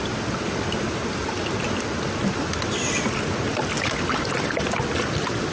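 Water poured from a plastic bottle into a metal pot over a whole raw chicken, trickling and splashing in irregular sharp spatters from about two and a half seconds in, filling the pot to boil the chicken. Steady background hiss before the pouring starts.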